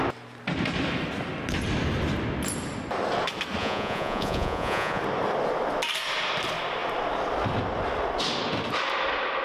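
BMX bike riding in a skatepark: tyres rolling on concrete and ramps as a steady noise, broken by sharp knocks and thuds of hops and landings.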